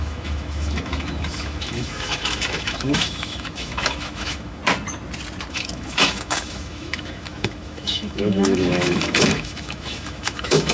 Prinzenallee, Soldiner Kiez, Wedding, Berlin, Deutschland - Prinzenallee 38, Berlin - Inside the corner shop
Prinzenallee 38, Kundin im Zigarettenladen.